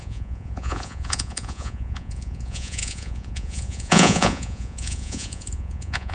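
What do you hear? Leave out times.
Hand tools and metal engine parts clinking and clicking irregularly while working in an engine bay.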